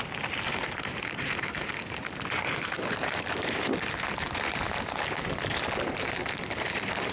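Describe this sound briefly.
Plastic Oreo cookie wrappers being torn open and crinkled by hand, with irregular clicks as the cookies drop out onto a steel tray.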